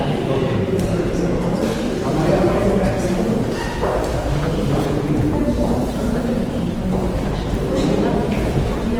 Soundscapes > Indoors
Some snippets of talking recorded in an art gallery in central London. lots of overlapping echoing voices, mostly indiscernible. Unprocessed sound, captured with a Zoom H6